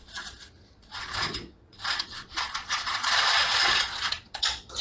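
Crisp fried potato wafers rustling and crackling as a hand stirs and tosses them in a steel bowl, in several uneven bursts, loudest a little past the middle, with a few short sharp crackles near the end.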